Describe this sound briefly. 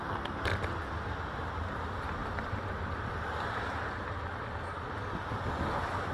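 Road and traffic noise heard from a bicycle riding through city streets, with scattered sharp clicks and knocks.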